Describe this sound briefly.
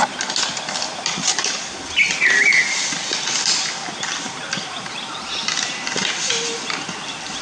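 Sambar stags sparring, their antlers clacking and scraping in irregular knocks.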